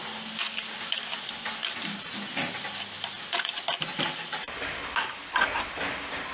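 Handling noise: the plastic plug and power cord of a heated desoldering pump clicking and tapping irregularly against a wooden workbench.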